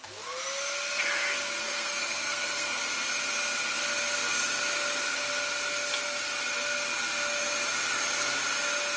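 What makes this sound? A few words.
vacuum cleaner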